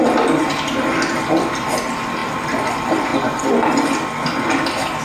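A litter of puppies eating wet food from a shared dish: continuous wet lapping, slurping and chewing made of many small irregular smacks.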